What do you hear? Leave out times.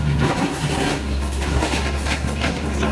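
Caterpillar 304E CR mini excavator's diesel engine running steadily under hydraulic work, its note shifting slightly as the controls are worked, with scattered clanks and knocks from the working arm.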